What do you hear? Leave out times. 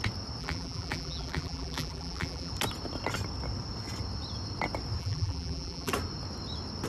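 Kindling being split by hand.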